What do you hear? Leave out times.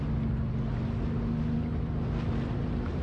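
Personal watercraft under way at speed: its engine runs steadily under the rush of churning water from its wake, with wind buffeting the microphone.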